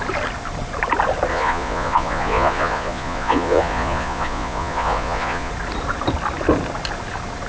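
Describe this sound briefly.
Kayak paddle dipping into the water and dripping, an irregular run of small splashes as the kayak is paddled along.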